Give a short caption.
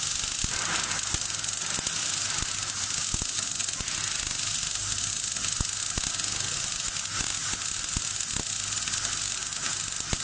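MAG (gas metal arc) welding arc running continuously on a vertical-up keyhole root pass in steel plate at about 18 volts: a steady sizzling hiss with fine, dense crackle, the sound of short-circuit transfer.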